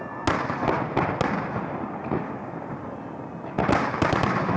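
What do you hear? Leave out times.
Aerial firework shells bursting in a display.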